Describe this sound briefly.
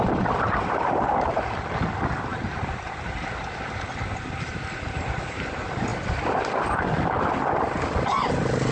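Wind buffeting the microphone of a phone carried on a moving bicycle.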